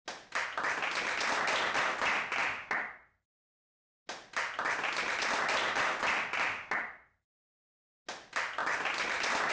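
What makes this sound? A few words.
applause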